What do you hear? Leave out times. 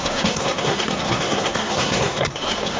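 Antique stationary gas engines running, a steady fast clatter of firing and mechanical clicking.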